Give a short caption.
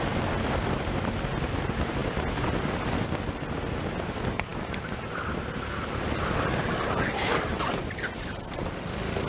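Go-kart engine running at speed, heard from an onboard camera and mixed with wind noise on the microphone.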